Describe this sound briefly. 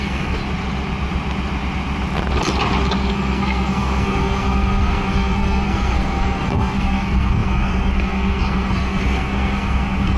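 Tracked excavator's diesel engine running steadily while it digs.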